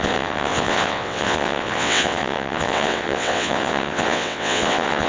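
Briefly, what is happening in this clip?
Fireworks bursting overhead, many bangs and crackles in quick succession.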